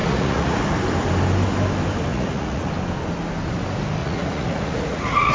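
Steady outdoor street rumble with a low hum, like vehicles and engines running nearby, and a brief higher tone near the end.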